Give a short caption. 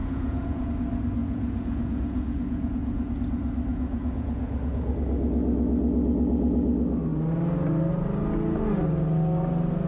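A 2019 Ford Mustang GT's 5.0 V8, fitted with long-tube headers and a catback exhaust, idling with a steady deep rumble.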